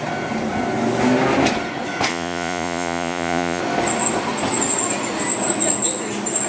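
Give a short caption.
Japanese level-crossing warning bell ringing in a steady, even two-tone pattern while a Hankai Tramway Mo 351-type tram rolls in over the crossing.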